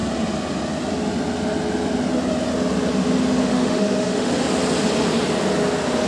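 Diesel engine of an L&T 1190 single-drum vibratory road roller running steadily while the machine drives slowly across the field, a loud, even drone with a steady hum.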